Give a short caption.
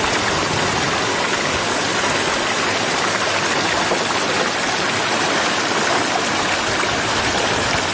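Small waterfall cascading over rocks into a stream: a steady, loud rush of splashing water close by.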